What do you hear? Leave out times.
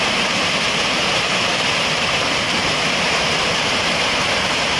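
Small waterfall spilling over a stone ledge into a mountain stream: a steady rush of falling water.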